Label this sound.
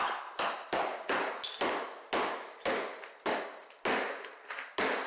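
hammer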